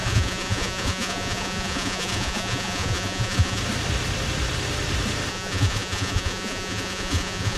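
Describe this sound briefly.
Nissan Frontier's VQ40DE V6 idling steadily with a 3D-printed ABS intake tube fitted, heard close up in the open engine bay: a low steady hum under a lot of intake and fan hiss.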